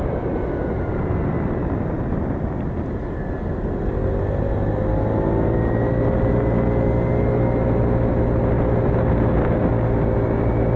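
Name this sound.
scooter engine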